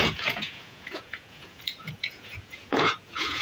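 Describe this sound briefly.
Small plastic toy kitchen pieces being handled.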